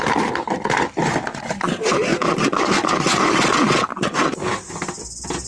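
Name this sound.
hand saw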